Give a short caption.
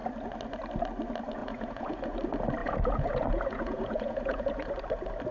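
Underwater recording of a wooden trolling wobbler being towed: water rushing past with a steady hum, and many small rapid clicks from the lure's built-in rattle.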